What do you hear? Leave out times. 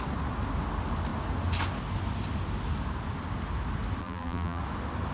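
Road traffic on a busy roundabout: steady engine and tyre noise.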